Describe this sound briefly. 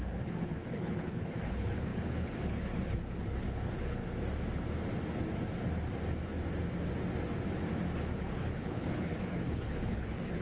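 Scania K280UB bus's 9.3-litre five-cylinder DC9 diesel engine and driveline running under way, heard from inside the bus.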